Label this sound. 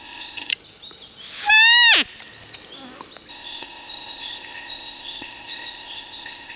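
deer call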